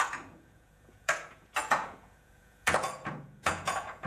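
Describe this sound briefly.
A dozen or so sharp metallic knocks and clangs at a steam locomotive's smokebox door as it is worked on, coming irregularly, some ringing briefly.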